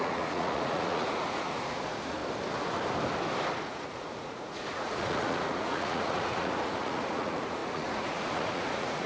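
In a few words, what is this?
rushing noise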